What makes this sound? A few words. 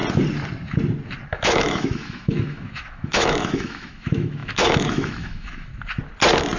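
rifle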